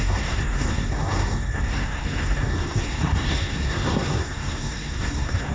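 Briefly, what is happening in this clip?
Steady rushing wind, with the plastic flysheet tarp rustling and crackling as it is handled and hung.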